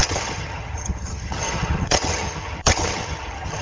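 Three pistol shots from a red-dot-sighted handgun during a USPSA stage run: one just after the start, then two more about two and three seconds in, the middle one a little softer.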